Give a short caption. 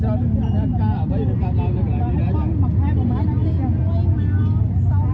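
A woman talking into microphones held up close, over a steady low rumble.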